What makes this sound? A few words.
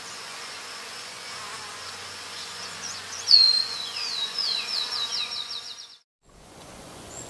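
insect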